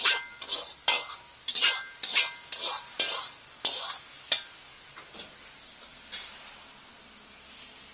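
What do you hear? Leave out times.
Metal ladle scraping and knocking against a steel wok as a hot stir-fry is dished out: about a dozen sharp, ringing clanks with sizzling beneath.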